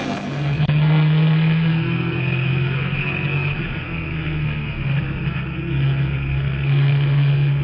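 A race car's engine heard from inside the car, running hard at a steady high pitch that dips slightly now and then. About half a second in, this takes over from the buzz of go-kart engines.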